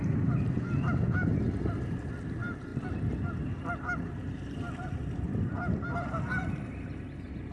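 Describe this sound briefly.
A flock of geese honking, many short calls overlapping, over a steady low rumble.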